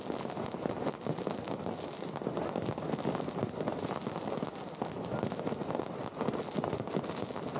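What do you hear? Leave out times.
Mass New Year's Eve fireworks: rockets and firecrackers banging and crackling without pause, many at once.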